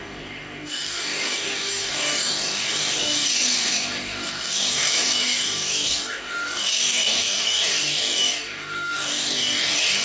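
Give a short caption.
Bench table saw running.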